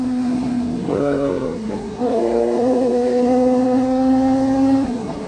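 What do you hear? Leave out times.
A 1992 Honda CBR250RR's 250 cc inline-four, breathing through an aftermarket Musarri exhaust, accelerating up through the gears.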